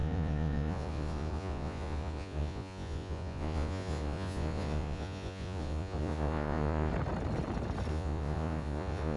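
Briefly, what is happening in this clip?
Steady low rumble of a fishing boat's engine mixed with wind noise on the microphone.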